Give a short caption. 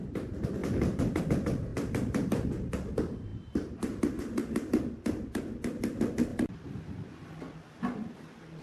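Rubber mallet tapping a large ceramic floor tile down into its wet mortar bed to seat and level it.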